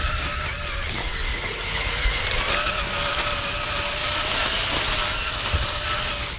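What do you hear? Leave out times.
Whine of a small RC crawler's drivetrain: the stock motor run through a Hobbywing 1080 ESC and the geartrain, its pitch rising and falling with the throttle as it crawls.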